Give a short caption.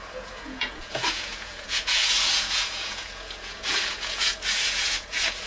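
Soft rustling and wiping of a paper towel and gloved hand skimming foamy rust scum off an electrolysis bath, in a few short swishes.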